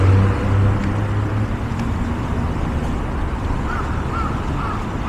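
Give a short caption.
City street traffic, with vehicle engines running low as cars pass.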